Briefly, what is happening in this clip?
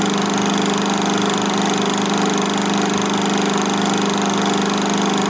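Old film projector running: a steady mechanical hum with a strong low tone under a hiss.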